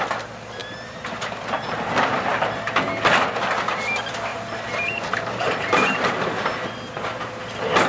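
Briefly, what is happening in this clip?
Sennebogen 825 material handler running with a steady drone while its orange-peel grapple tears down and crushes sheet-metal roofing and walls.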